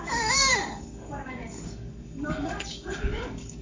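A brief, high, wavering cry that rises and falls in pitch, in the first second. Otherwise only faint low sound.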